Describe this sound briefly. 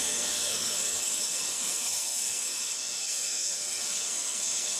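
Table saw running steadily while a board is bevel-ripped, the blade tilted to an angle.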